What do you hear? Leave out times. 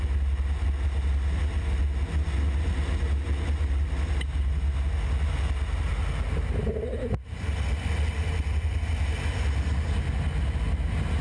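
UH-60 Black Hawk helicopter running loud and steady.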